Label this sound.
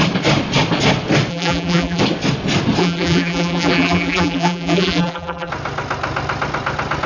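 steam train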